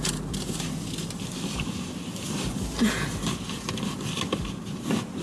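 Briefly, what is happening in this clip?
Soft rustling and light scattered knocks as a quilted fabric car seat cover is pulled over the seat and tucked in behind it.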